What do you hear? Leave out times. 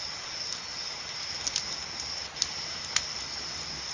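Campfire crackling, with sharp pops scattered at irregular intervals, over a steady high-pitched chorus of crickets and a low rumble.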